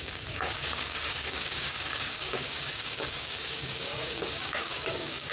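Chopped onion frying in hot oil with mustard seeds and urad dal in a metal kadai: a steady sizzle, stirred, with a few sharp clicks.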